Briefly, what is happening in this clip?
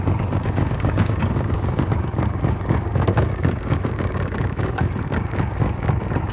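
A small engine idling steadily, with a fine rapid clatter over its low hum.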